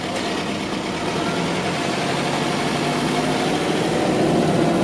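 Car engine and road noise heard from inside the cabin while driving, steady and slowly growing louder.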